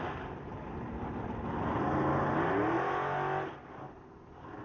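Drag-racing car engine revved hard twice, the pitch climbing each time; the longer second rev builds and rises, then cuts off suddenly about three-quarters of the way through, with a brief blip after.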